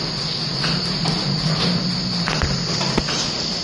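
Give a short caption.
A steady high-pitched hum and a low hum.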